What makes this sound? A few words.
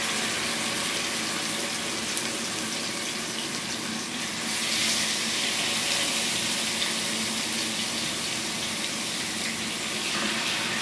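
frying food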